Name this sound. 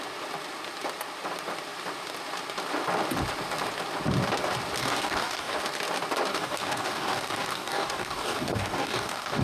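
rain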